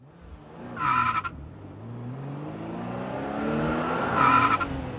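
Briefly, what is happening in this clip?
A car engine revving up and easing off as the car drives.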